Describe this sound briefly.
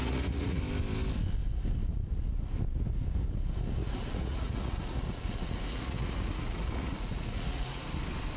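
Suzuki Gixxer 250 motorcycle riding through town traffic.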